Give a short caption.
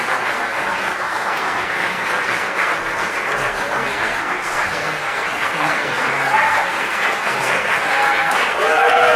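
Audience applauding steadily.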